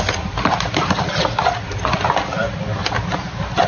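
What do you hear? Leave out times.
Plastic spoon tapping and scraping against a stainless steel mixing bowl as coleslaw is scooped out and dropped onto a sandwich.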